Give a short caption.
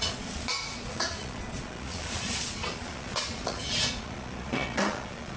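Stir-frying in a wok: a metal ladle scraping and knocking against the wok at irregular moments, over food sizzling and a steady low rumble underneath.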